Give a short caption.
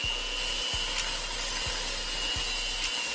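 Electric mixer running steadily with a high motor whine, beating softened butter for a cake batter.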